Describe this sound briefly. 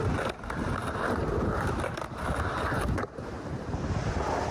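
A skateboard on urethane wheels rolling and carving on concrete, with its Independent Stage 11 Hollow trucks grinding on coping. Many sharp clacks and knocks come from the wheels and board hitting down.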